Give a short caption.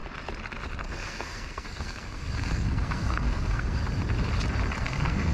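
Mountain bike riding downhill on a dirt trail: wind rumbling on the action-camera microphone, tyres rolling over dirt and rocks, and scattered rattles and clicks from the bike.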